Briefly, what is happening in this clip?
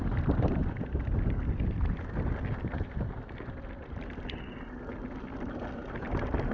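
Wind buffeting an action camera's microphone and a mountain bike's tyres and frame rattling over a wet, rough trail during a downhill ride.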